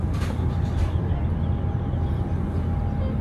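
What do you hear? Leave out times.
Steady low rumble of distant engines.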